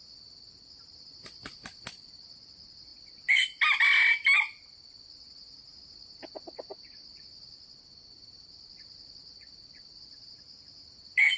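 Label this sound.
junglefowl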